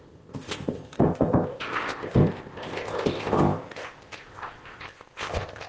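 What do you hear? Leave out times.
Frozen food being taken out of a freezer: plastic packaging crinkling and rustling in irregular bursts, with packages and containers set down in sharp thunks, and a freezer drawer being pulled open.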